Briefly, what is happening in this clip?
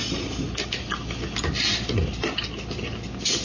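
Tableware clinking and clattering.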